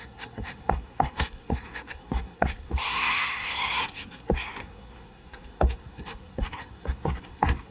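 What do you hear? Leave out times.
Pen nib scratching across paper in quick, short handwriting strokes, with light taps as the tip meets the page.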